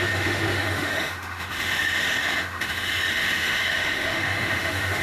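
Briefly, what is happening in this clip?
Wood lathe running with a steady low motor hum while a flat steel chisel scrapes and cuts the spinning wooden blank, giving a continuous rasping that drops away briefly a few times.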